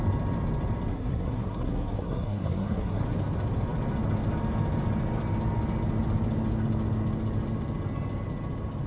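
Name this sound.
drone soundtrack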